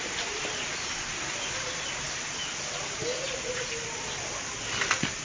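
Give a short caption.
Rural yard ambience.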